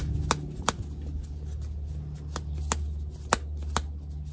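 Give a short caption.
Rubber flip-flops slapping against bare heels.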